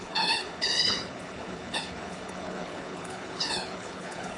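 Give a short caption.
Cane Corso puppies giving several short, high-pitched yelps and squeals as they play.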